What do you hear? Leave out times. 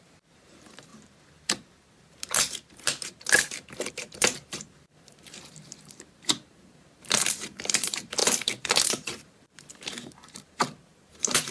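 Slime being handled: first a firm green slime square squeezed in the fingers gives faint, scattered crackles.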